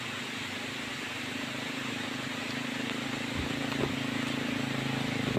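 A small step-through motorbike's engine running steadily as the bike comes closer, growing louder over a few seconds, with a few short knocks near the end.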